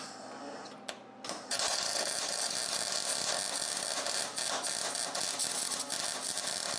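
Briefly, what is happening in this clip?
Wire-feed (MIG) welding arc crackling steadily as a collar is welded in solid over its tack welds on a rear-blade angle-pin mount.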